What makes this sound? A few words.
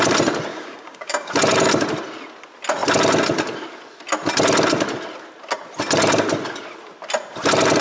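snowmobile engine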